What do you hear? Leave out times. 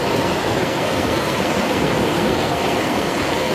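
Fast-flowing stream water rushing steadily.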